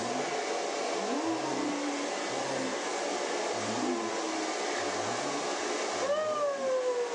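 Handheld hair dryer blowing steadily. Near the end a drawn-out whine falls in pitch over the noise.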